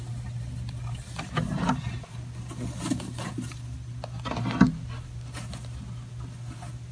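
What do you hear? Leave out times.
Scattered scrapes, rustles and clicks of a savannah monitor shaking and biting a mouse on loose fibrous substrate.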